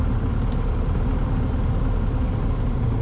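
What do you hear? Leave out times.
Piston engine and propeller of a small single-engine plane, heard from inside the cabin: a loud, steady drone.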